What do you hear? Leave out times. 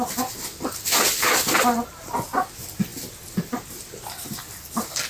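A flock of Amrock chickens clucking.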